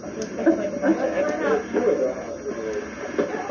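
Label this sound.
voices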